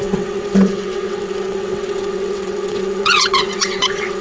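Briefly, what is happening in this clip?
A steady low hum on two tones.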